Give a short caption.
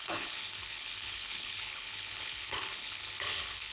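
Julienned carrots sizzling in oil in a nonstick frying pan, with several sharp taps as they are tossed.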